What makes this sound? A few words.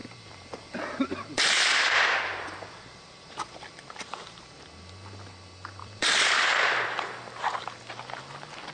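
rifle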